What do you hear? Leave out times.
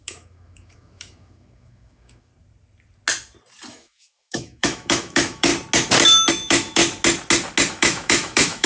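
Hammer blows on the rear axle of a Honda XL70 minibike, which is stuck and will not drive out. A quick run of taps, two heavier blows, a pause.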